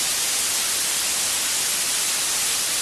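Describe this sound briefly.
Steady hiss of television static: the white noise of a TV receiving no signal.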